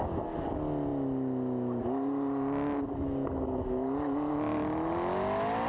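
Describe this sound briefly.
McLaren 12C's twin-turbo V8, through a Milltek exhaust, driven flat out on track.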